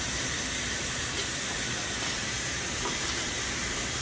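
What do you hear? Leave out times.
Pressure cooker hissing steadily as steam escapes from its valve, a sign it is holding pressure while cooking on low heat. A few sharp knife strikes on a wooden cutting board cut through it as prawns are diced.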